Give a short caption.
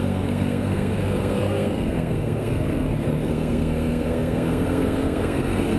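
ATV engine running under way on a dirt road, close to the microphone.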